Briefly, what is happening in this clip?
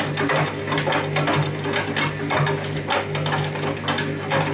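Front-loading washing machine on its main wash: the drum turns with a steady motor hum and water sloshing, while the backpacks in the load give irregular clicks and knocks against the drum.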